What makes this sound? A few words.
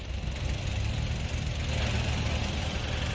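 vehicle engine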